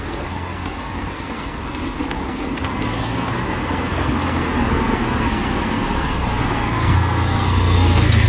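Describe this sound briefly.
Road traffic.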